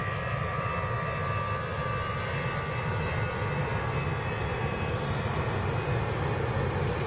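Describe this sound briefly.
Airbus A321 twin turbofan engines spooling up to takeoff thrust on the runway.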